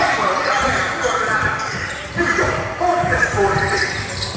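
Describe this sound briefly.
Basketball bouncing on a hardwood gym court among indistinct voices of players and spectators, echoing in a large hall.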